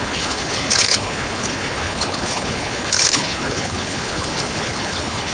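Two short, loud rustles of dry leaf litter about two seconds apart, from ferruginous partridges scratching and pecking on the forest floor.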